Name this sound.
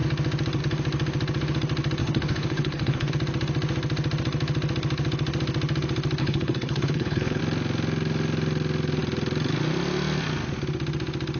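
motorcycle engine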